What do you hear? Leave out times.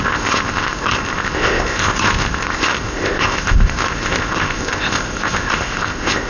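A hiker's footsteps crunching on a rocky, gravelly trail.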